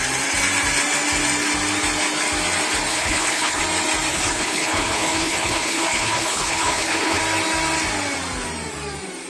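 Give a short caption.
Electric mixer grinder running with a small steel jar, grinding a thick paste of mint, green chillies and ginger in lemon juice.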